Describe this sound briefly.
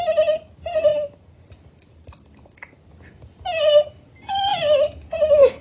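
A child's voice imitating a worried pet's whimper: six short high whines in two groups of three, the last sliding down in pitch.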